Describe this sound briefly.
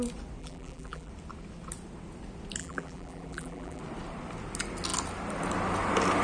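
Close-up chewing of lettuce and chicken.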